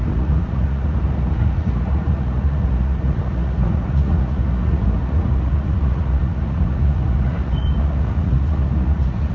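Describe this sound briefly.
E129 series electric multiple unit running between stations, heard from inside the car: a steady low rumble of wheels on rail.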